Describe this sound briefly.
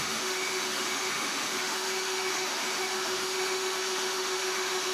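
Three-motor industrial wet/dry vacuum cleaner running steadily: an even rush of air with a constant hum and a fainter high whine.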